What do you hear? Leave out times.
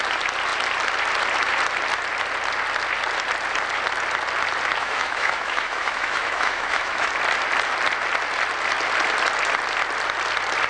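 Long, steady applause from a church congregation.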